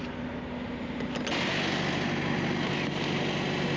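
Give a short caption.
Steady machinery hum holding several fixed tones.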